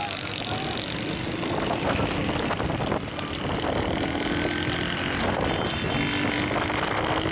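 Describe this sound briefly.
Motorcycles and other vehicles running in a crowd behind a horse-drawn racing cart, with horns sounding several times.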